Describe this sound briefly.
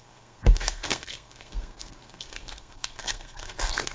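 Foil wrapper of a 2021 Panini Mosaic baseball card pack being torn open and crinkled by gloved hands.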